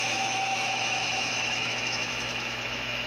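The faint, fading tail of a movie trailer's soundtrack played from a TV, mostly hiss over a low steady hum. It dies away and cuts off abruptly shortly before the end, leaving near silence.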